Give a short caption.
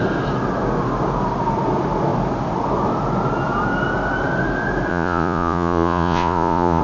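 A siren wailing.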